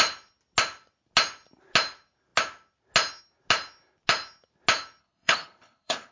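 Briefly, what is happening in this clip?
Hand rounding hammer striking hot steel bar on an anvil.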